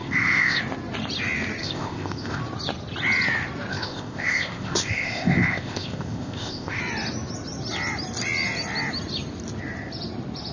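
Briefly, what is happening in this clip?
Crows cawing over and over in quick runs of short calls, with a few sharp clicks.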